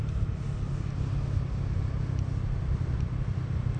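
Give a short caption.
Motorbike engine running steadily under way, its note shifting a few times with the throttle, with wind hissing on the microphone.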